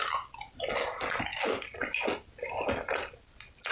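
Close-miked chewing of a bite of fried fish pastry triangle: faint, irregular mouth clicks.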